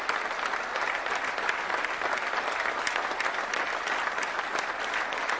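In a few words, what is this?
applause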